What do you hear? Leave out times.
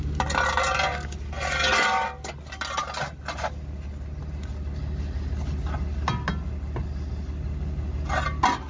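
Metal clanking and scraping in three bouts as a drooping pickup drive shaft is worked by hand underneath the truck, over a steady low engine hum.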